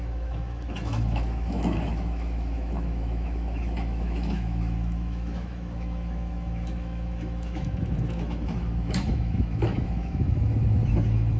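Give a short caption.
A nearby motor running steadily with a low, even hum, with a few short clicks scattered over it.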